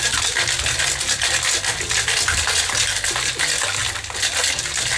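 Ice rattling inside a metal cocktail shaker shaken hard and fast, a dense continuous clatter, mixing and chilling the drink.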